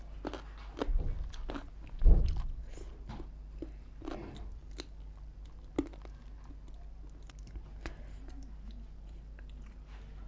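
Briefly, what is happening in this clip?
Close-miked eating of spicy chicken wings and thighs: biting and chewing with many small wet mouth clicks.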